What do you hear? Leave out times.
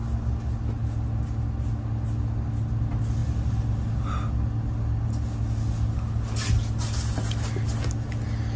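Low-floor city bus engine idling steadily while the bus stands still, heard from inside the cabin near the front, with a few light rattles.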